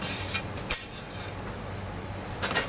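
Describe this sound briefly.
A metal baking rod clinking and knocking against the mouth of a dome bread oven as flatbread is worked in and out, a handful of sharp strikes spread through, over a steady hum.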